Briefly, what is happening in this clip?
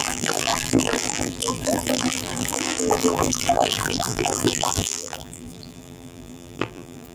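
Water pouring from a plastic bottle into a large pan already holding water and washed lentils.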